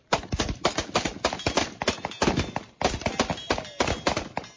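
Handgun fired in fast strings of shots, several a second with short breaks between strings, with steel targets ringing on the hits.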